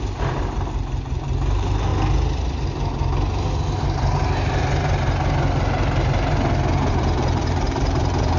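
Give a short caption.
Farm tractor's diesel engine running steadily under load, with its level rising and falling now and then, as it drags a rear blade through loose earth.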